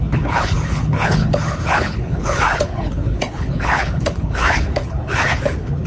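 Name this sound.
knife scraping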